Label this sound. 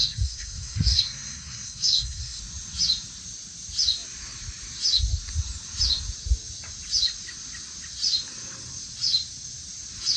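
bird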